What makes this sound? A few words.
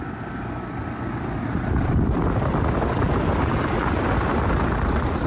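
air conditioner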